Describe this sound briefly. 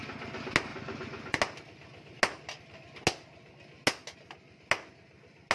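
Hand hammer forging a red-hot steel chainsaw bar on a steel post anvil.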